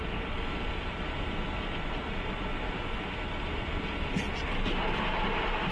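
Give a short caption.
Dashcam audio from a vehicle driving on a snow-swept road in strong wind: a steady rumble and rush of road and wind noise.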